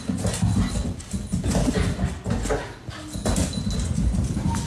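Two cats galloping and scrambling across a wooden floor: a quick, irregular patter of paws with soft thumps.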